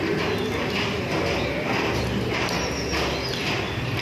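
Close-up eating sounds: chewing and fingers gathering rice on a steel plate, with a low cooing sound in the background twice.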